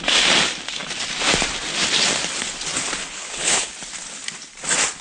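Footsteps on dry leaf litter and brush, with leaves and twigs rustling, in irregular steps roughly once a second.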